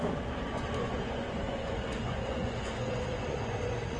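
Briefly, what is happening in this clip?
Tokyo Metro 03 series VVVF-inverter train car running, heard from inside the car: a steady rumble of wheels on rails with a faint whine that slowly falls in pitch, and a few short clicks.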